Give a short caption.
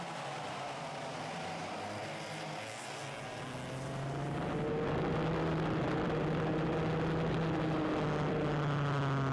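Vintage twin rear-engine racing karts and their two-stroke engines. First a pack of karts is heard running past trackside.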